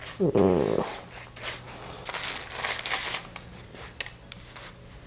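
A pastry brush dabbing and rubbing melted butter over baked bulla cakes on a parchment-lined sheet pan, with scratchy brushing noises and light handling clicks. Near the start comes a short hum from a person that slides down in pitch, the loudest sound.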